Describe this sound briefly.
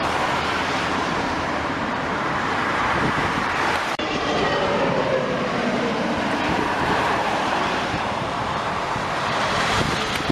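Embraer E190 twin-jet airliner with General Electric CF34 turbofans passing low on landing approach: a loud, continuous rush of jet engine noise.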